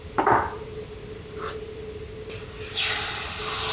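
Fine granulated sugar poured in a stream into orange juice in a saucepan, a steady hiss through the last second or so. Before it, about half a second in, a utensil knocks once as it is set down on the counter.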